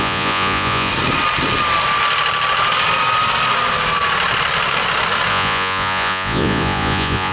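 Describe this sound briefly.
John Deere tractor's diesel engine running steadily under load as it pulls a disc plough through dry brush, with a thin wavering whine over it for much of the time.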